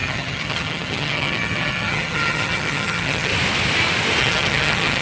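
Steady rush of heavy rain and traffic through floodwater, with a vehicle horn sounding for about a second starting a little over a second in. The rain noise grows toward the end.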